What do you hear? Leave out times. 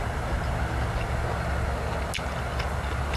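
A person chewing food close to the microphone: scattered soft, wet clicking mouth sounds.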